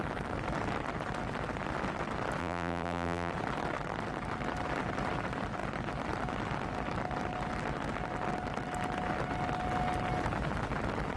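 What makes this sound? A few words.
rain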